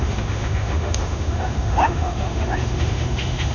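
A dog whining softly, with a few short rising whines about halfway through, over a steady low rumble.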